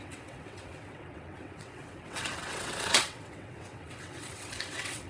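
A deck of tarot cards being shuffled by hand: a rush of cards sliding together that ends in a sharp snap a little after two and a half seconds in, then a softer second shuffle about a second later.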